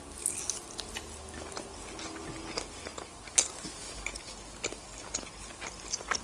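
Biting and chewing of a pan-fried chicken wing, with scattered small wet clicks and crackles.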